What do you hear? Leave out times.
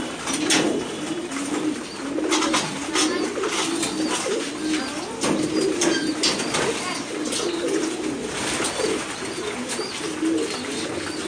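Many caged domestic pigeons cooing together in a continuous, overlapping low murmur, with scattered sharp clicks and taps throughout.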